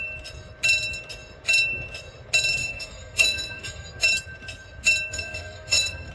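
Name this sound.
crossing bell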